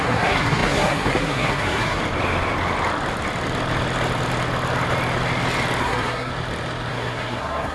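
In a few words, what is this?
motorcycle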